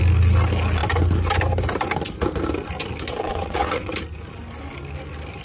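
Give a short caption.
Beyblade Burst spinning tops battling in a plastic stadium.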